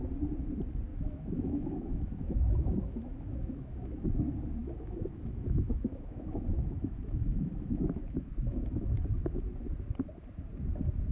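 Muffled underwater rumble of water moving around a submerged camera, swelling and fading unevenly, with a few faint clicks.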